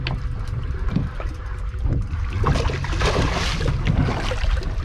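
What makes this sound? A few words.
fish splash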